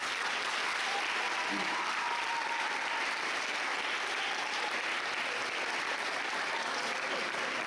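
Student audience applauding: steady, dense clapping that starts as the line ends and keeps going without letting up.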